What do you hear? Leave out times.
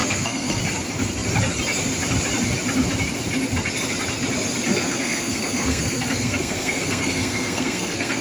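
Container wagons of a freight train rolling past close by: a steady rumble and rattling hiss of steel wheels running on the rails.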